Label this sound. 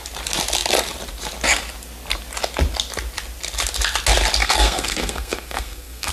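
card pack wrapper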